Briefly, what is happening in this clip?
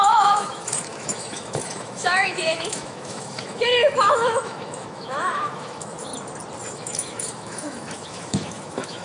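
A dog whining several times in short, high, wavering calls.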